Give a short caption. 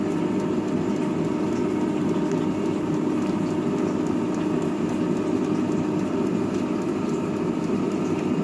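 Midea air fryer being switched on: a few clicks from its control knobs.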